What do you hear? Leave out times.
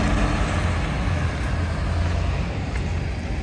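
Police vehicle driving past close by.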